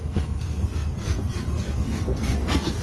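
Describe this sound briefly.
GWR Manor class 4-6-0 steam locomotive No. 7828 moving slowly past at close range.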